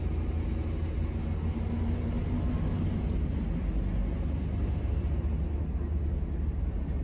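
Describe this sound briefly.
Cabin sound of a Scania K230UB city bus under way: a steady low rumble from its Scania DC9 five-cylinder diesel and driveline, with road noise.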